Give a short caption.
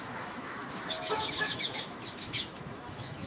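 Rose-ringed parakeet making soft, low chattering mumbles in short clusters.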